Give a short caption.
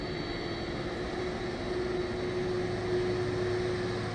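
Jet engines of a Boeing 767 taxiing past.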